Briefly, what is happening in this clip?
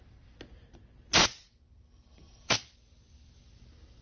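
Four short hissing blasts of compressed air from an air blow gun into a leak-down tester's fill valve, pressurizing the sealed crankcase of a two-stroke snowmobile engine. The crankcase is leaking past a worn crank seal and won't hold its 8 PSI.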